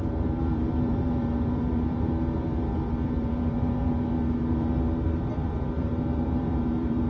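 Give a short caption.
Steady engine drone inside the cabin of an Airbus A320 airliner: an even hum with several steady tones over a continuous rush of noise, unchanging throughout.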